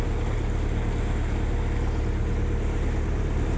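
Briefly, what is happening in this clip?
Boat's engine running steadily underway: an even low rumble with a faint steady hum, and wind on the microphone.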